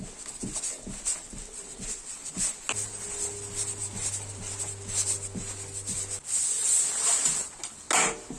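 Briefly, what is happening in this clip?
Cordless drill-driver driving screws to fix a concealed cabinet hinge into a resin-filled hinge seat in an MDF door.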